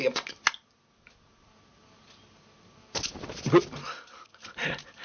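A man's drawn-out cry as he jumps down off a wall, then a few sharp clatters of landing on shingle pebbles about half a second in. After a short gap, his voice comes back in short breathy bursts near the end.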